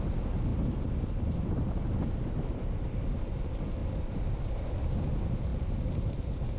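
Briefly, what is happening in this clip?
Steady wind rushing over the microphone while riding along a mountain road, with a low rumble of the ride underneath.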